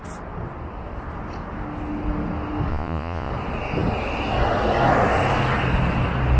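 Road traffic: cars driving past on a city street, with engine and tyre noise that grows louder toward the end as a vehicle comes close.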